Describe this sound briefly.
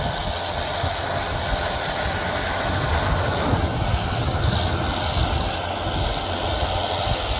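John Deere 6930 tractor's six-cylinder diesel engine running steadily under load while it pulls a cultivator through the soil.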